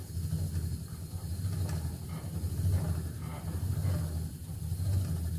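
Wooden treadle spinning wheel turning steadily while fibre is spun: a faint whirr with soft swells about once a second, over a low steady hum.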